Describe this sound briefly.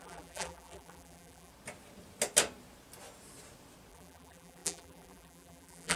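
A hand screwdriver backing screws out of a plastic box-fan grille: scattered light clicks and knocks with quiet gaps between them.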